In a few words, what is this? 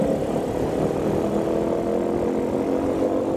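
motorcycle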